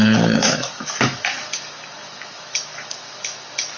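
Scattered clicks of a computer mouse and keyboard: a few louder ones in the first second and a half, then fainter clicks about three a second.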